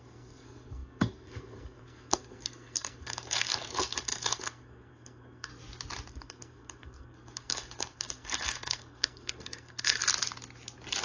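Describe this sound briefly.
A foil Disney Lorcana booster pack wrapper being torn open and crinkled by hand, in several separate bursts of crackling.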